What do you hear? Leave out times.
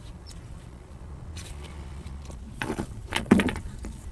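Pomegranate being picked apart by hand: scattered crackles, scrapes and small snaps as the rind is broken and the seeds are pried loose.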